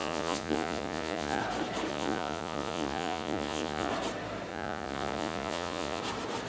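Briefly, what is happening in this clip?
Cloth wrapped around fingertips rubbing cream polish into a leather shoe in small circular strokes: a faint, even scuffing.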